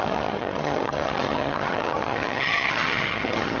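Inline skate wheels rolling on a plastic tile rink floor, with scattered light knocks of sticks and pucks and a brief higher scrape a little under three seconds in.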